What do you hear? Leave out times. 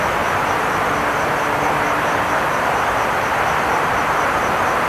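Cricket chirping in an evenly repeating high-pitched pulse over a steady background hiss.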